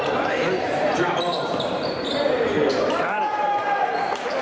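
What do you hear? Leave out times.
Basketball game in a large gym: a ball bouncing on the hardwood court among many short knocks, with voices of players and spectators throughout, echoing in the hall.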